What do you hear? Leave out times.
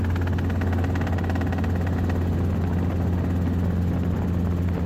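Helicopter in flight heard from inside the cabin: a loud, steady low drone of rotor and engine.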